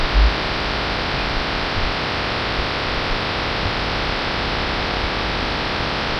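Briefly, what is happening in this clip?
Steady hiss and low electrical hum of a desk recording setup's background noise.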